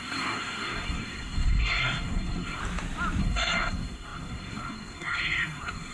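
Stray cats meowing: about four meows, at the start and about one and a half, three and a half and five and a half seconds in, with short chirps between them. A low rumble comes about one and a half seconds in.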